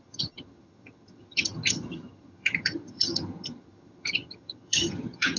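A kitten eating wet canned cat food from a bowl: irregular wet smacking and chewing clicks, coming in small clusters about a second apart.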